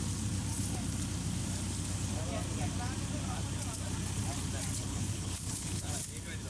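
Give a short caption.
Diesel engine of a backhoe loader running steadily.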